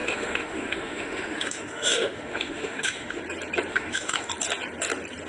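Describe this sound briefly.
Close-miked wet chewing and lip-smacking of mouthfuls of curry and rice, a dense, irregular run of small wet clicks and smacks.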